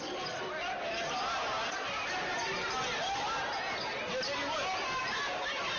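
Basketball dribbled on a hardwood gym floor, short bounces heard over the steady, indistinct chatter of spectators in a large gymnasium.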